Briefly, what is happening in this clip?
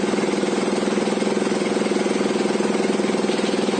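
Homemade belt-driven table circular saw running steadily and ripping planks from squared timber.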